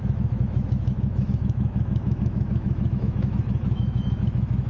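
Benda BD300-15 motorcycle engine idling steadily with the bike at a standstill, a fast, even low pulse.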